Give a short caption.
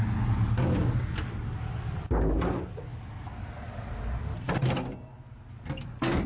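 Empty plastic five-gallon water jugs being set into the stainless-steel bay of a water vending machine, knocking against the metal.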